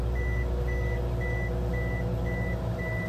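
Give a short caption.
Towbarless aircraft tractor running under load with a steady low rumble and hum, while its high warning beeper sounds over and over at an even pace.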